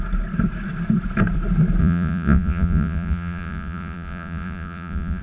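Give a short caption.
Water rushing and splashing along the hulls of a trimaran sailing briskly, with wind buffeting the microphone. The loudness rises and falls unevenly.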